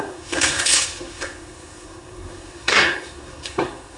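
Objects being handled on a desk: a few soft clatters in the first second, then a sharp knock about three seconds in and a smaller one near the end.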